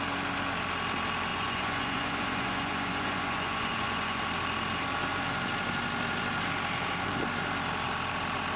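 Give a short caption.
Case 580 Super L backhoe's Case 4-390 four-cylinder diesel engine idling steadily.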